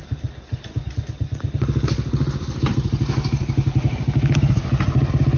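Small motorcycle engine running at low speed, its exhaust pulsing steadily and getting louder about one and a half seconds in. Scattered knocks and rattles come from the bike jolting over a rough, rutted track.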